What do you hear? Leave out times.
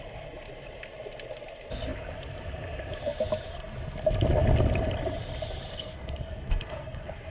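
Underwater sound in a camera housing.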